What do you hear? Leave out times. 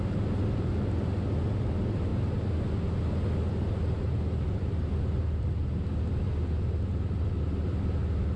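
Harley-Davidson Softail Slim's V-twin engine running steadily at highway cruising speed, a constant low drone under a steady rush of wind and road noise.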